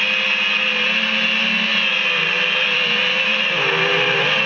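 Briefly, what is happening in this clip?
FPV quadcopter's brushless motors and propellers whining, the pitch rising and falling with the throttle as it flies fast and low.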